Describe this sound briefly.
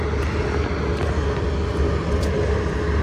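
Steady low rumble with a faint steady hum above it, outdoor background noise with no clear single event.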